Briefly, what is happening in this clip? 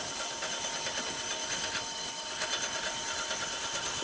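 Bandsaw cutting a curve through a slatted pallet-wood panel: a steady whine of the running saw under the rasping of the blade in the wood. The cutting noise drops briefly a few times.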